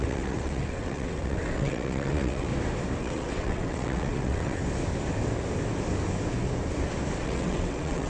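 Steady low rumble of several wheeled suitcases rolling along a walkway floor.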